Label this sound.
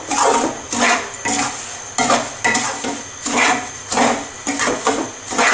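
spatula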